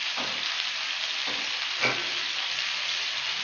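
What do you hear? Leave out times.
Fried egg and sliced spring onions sizzling in a nonstick frying pan with a freshly poured sweet and salty soy sauce mix cooking in the hot oil.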